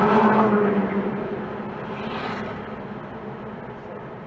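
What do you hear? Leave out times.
Road noise from a moving vehicle.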